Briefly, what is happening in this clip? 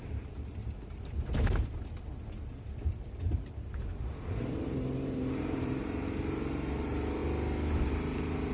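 Isuzu FVR truck's six-cylinder diesel engine heard from inside the cab while driving under load.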